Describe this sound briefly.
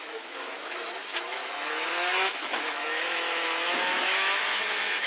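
Subaru Impreza WRX STI N12b rally car's turbocharged flat-four engine, heard from inside the cabin, pulling away hard from a standstill and accelerating through the gears. Its pitch climbs and drops back with each upshift.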